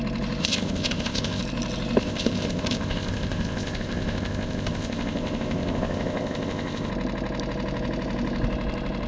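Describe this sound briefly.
Small outboard motor on a skiff idling with a steady hum.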